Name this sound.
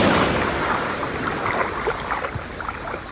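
ocean waves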